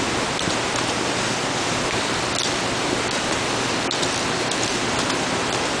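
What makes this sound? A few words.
computer keyboard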